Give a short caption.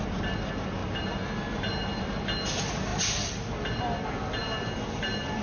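Canadian Pacific heritage EMD F-unit diesel locomotives, led by 1401, rumbling past slowly.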